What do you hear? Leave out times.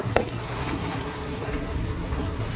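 Water rushing and splashing along the hull of an outrigger canoe under paddle, with a few short knocks.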